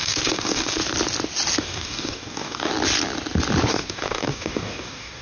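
Dry leaves rustling and crackling in a string of short crackles, loudest about half a second in and dying away near the end.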